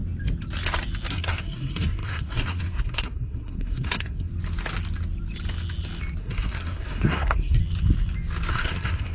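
Fishing tackle clicking and ticking irregularly as a jerk bait is cast and worked back with rod twitches and reel turns, over a steady low hum.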